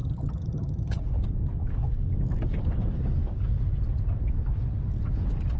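Wind buffeting the camera's microphone over choppy water, a dense uneven rumble, with scattered light clicks from a spinning reel being cranked while a pike is played on the rod.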